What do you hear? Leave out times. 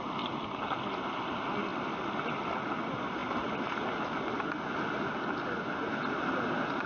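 Whitewater rushing steadily through a river wave and over rocks, heard close by from a kayak.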